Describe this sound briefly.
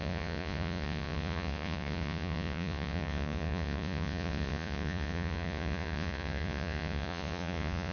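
Boxcars of a CSX manifest freight train rolling past close by: a steady rumble of steel wheels on the rails.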